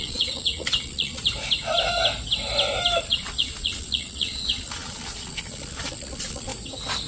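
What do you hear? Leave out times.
Chickens calling.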